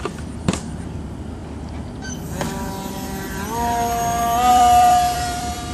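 Radio-controlled model plane's motor and propeller giving a steady, pitched drone. The pitch steps up twice as the throttle is opened, and the sound is loudest about four and a half seconds in as the plane passes low over the water. Two short clicks come before it, near the start.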